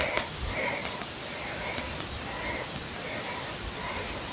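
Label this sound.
insect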